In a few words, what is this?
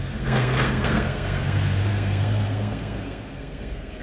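water tap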